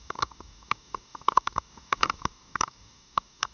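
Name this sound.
scuba bubbles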